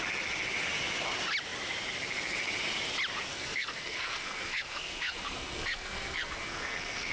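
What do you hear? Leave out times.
Great crested grebe chicks calling on the nest: many short, high-pitched peeps, irregular and overlapping, over a thin steady whistling, as the chicks beg to be fed.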